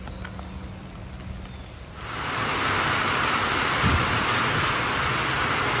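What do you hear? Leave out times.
Rain.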